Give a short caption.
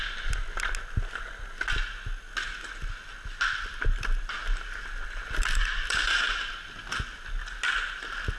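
Inline skate wheels rolling on plastic sport-court tiles, with repeated sharp clacks of hockey sticks on puck and floor.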